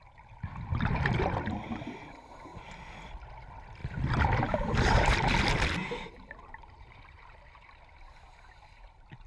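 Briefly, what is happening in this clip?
Scuba diver's regulator exhaust heard underwater.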